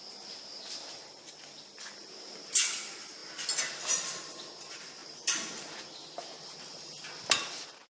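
Metal grille gate clanking and rattling, with a few sharp metallic knocks spaced a second or two apart.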